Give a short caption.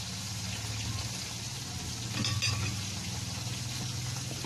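Anchovy fritters sizzling steadily in hot oil in a frying pan.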